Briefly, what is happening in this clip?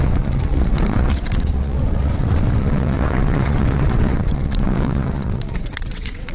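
Commencal Meta SX mountain bike descending a loose, rocky trail: its tyres crunch over stones and the bike rattles, heard as many sharp clicks and knocks, under a loud, rough rumble of wind buffeting the GoPro's microphone.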